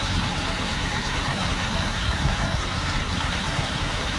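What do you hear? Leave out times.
John Deere 1030's three-cylinder diesel tractor engine idling steadily.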